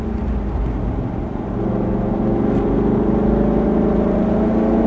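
2005 Cadillac CTS-V's LS6 V8 heard from inside the cabin, running on track over road and wind noise. The engine note grows louder and rises slightly in pitch from about two seconds in as it pulls.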